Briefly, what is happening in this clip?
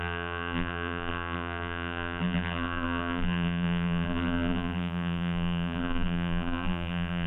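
A 2002 Yamaha YZ250F's 250 cc four-stroke single-cylinder engine being ridden hard, its pitch rising and falling with throttle and gear changes.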